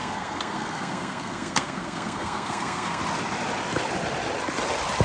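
A fire engine's motor running steadily, with a faint whine that slowly wavers up and down. A few sharp clicks and knocks come through, about two seconds in, four seconds in and near the end.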